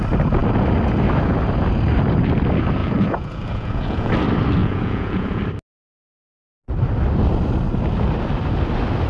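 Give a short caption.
Motorcycle being ridden along a road, its engine mixed with steady road and wind noise on the microphone.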